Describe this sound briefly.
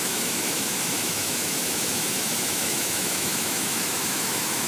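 Small waterfall rushing steadily down over rocks, a continuous even wash of water noise.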